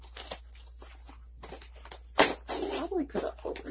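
Cardboard shipping box being handled and pulled open: scattered short scrapes and rustles of cardboard, with one loud, sharp noise a little over halfway through.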